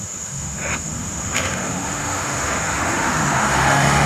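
A pickup truck approaching on the road, its engine and tyre noise growing steadily louder, with a low engine note coming through near the end.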